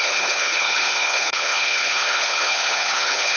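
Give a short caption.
A robot-held high-speed router spindle milling a foam block: a steady, loud whine mixed with the hiss of the cutting.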